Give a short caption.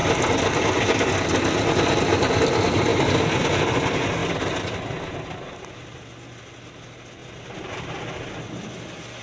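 Automatic car wash water jets spraying over the car, heard from inside the cabin: a steady rush of water on the windshield and body.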